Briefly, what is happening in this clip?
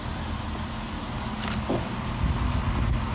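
Class 170 Turbostar diesel multiple unit drawing into the station, its diesel engines running with a steady drone that grows louder as it nears.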